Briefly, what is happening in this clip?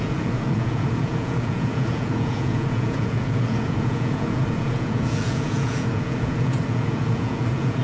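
Ninja dual-zone air fryer running on the bake setting while it preheats: a steady fan drone with a fixed hum. Soft sounds of dough being kneaded by hand come through now and then.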